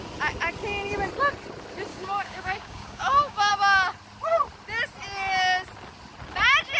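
Excited, high-pitched squeals and cries from a person, a string of short ones with a sharp rising shriek near the end. Underneath runs the steady noise of an outboard motor running at speed and its churning wake.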